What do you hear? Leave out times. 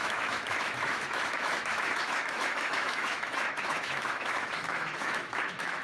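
Audience applauding.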